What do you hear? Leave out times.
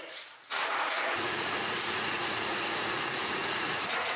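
Clanks and clatter of large aluminium stockpots and their metal lids being handled, a few knocks with a short ring, over a steady kitchen hum.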